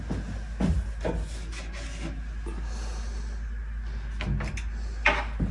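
Light clicks, knocks and rubbing as a kitchen cabinet door is opened and its contents handled, with the sharpest pair of knocks near the end.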